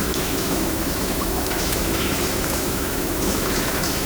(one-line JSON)
{"title": "berlin, friedelstraße: hinterhof - the city, the country & me: backyard", "date": "2013-01-28 01:47:00", "description": "melt water dripping from the roof\nthe city, the country & me: january 28, 2013", "latitude": "52.49", "longitude": "13.43", "altitude": "46", "timezone": "Europe/Berlin"}